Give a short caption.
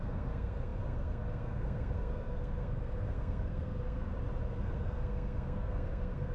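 Volvo VNL 760 semi truck driving steadily, heard from inside the cab: a constant low engine drone and road rumble with a steady hum.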